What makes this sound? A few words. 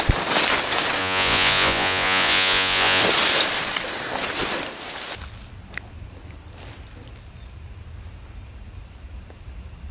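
grass rustling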